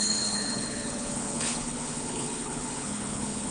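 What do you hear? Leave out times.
Steady machine hum, with a few sharp knocks and clacks.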